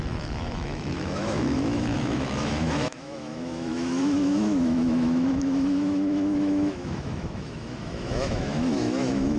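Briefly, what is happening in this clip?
KTM dirt bike engine at close range, revving hard and rising and falling with the throttle as it races.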